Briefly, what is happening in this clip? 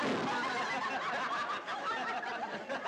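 A crowd of many people laughing together.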